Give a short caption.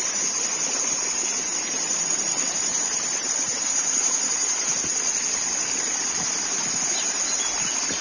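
Small shallow woodland stream trickling and burbling over rocks in a steady flow.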